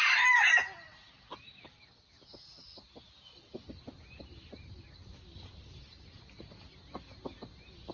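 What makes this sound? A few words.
rooster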